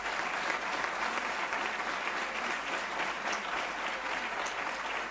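Audience applauding steadily in a hall, a dense continuous clapping.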